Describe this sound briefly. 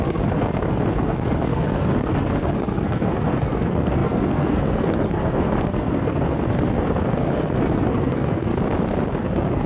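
Steady wind buffeting on a camera mounted outside a moving car, mixed with the rush of tyres on a wet road.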